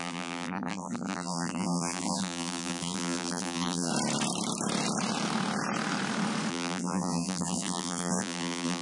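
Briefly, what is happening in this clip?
Racing karts' Briggs & Stratton 206 single-cylinder four-stroke engines running at race speed on track.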